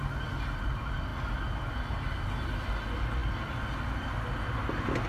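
Steady low rumble of road traffic on a highway.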